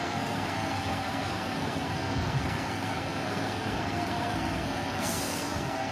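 Volvo GBA fire engine's diesel engine running steadily, with a short hiss of air from the air brakes about five seconds in.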